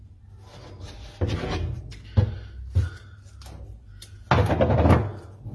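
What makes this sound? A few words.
sticky tape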